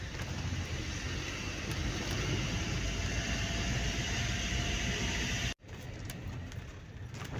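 Motorhome driving slowly: a steady low engine rumble with tyre and road noise, growing slightly louder as it climbs a ferry's loading ramp. A little under six seconds in it cuts off abruptly to a quieter, steadier hum with a few faint clicks.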